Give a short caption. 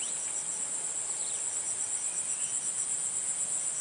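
Steady high-pitched insect chorus.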